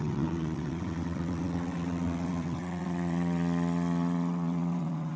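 Single-engine light aircraft piston engine and propeller droning as the planes fly low and close. About three seconds in the sound changes to a louder, closer plane passing by, its pitch sinking slightly as it goes.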